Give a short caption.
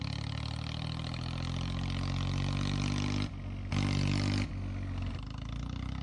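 Small motor and gearing of a homemade mini tractor running steadily as it pulls a ridger through sand, with a whirring hum and gear noise.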